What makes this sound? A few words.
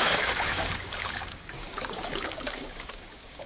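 water splash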